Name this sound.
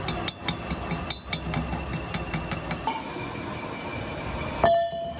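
slag chipping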